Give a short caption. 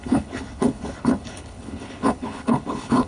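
Scissors cutting through a thick woven fabric in short, irregular snips, with rubbing and rustling as the fabric and paper pattern are handled.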